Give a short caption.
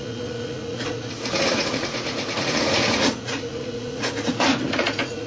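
Industrial sewing machine stitching a seam through canvas in runs.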